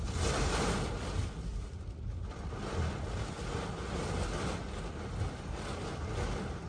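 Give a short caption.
Hurricane eyewall winds and torrential rain, heard from inside a car.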